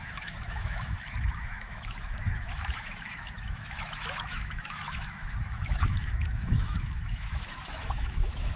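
Water trickling and splashing, with low wind rumble on the microphone.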